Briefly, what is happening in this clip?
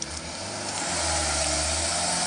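Diesel engine of a heavily loaded Fuso truck labouring up a muddy slope.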